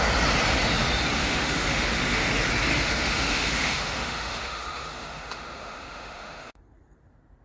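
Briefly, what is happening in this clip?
Passenger train passing at speed on the far track.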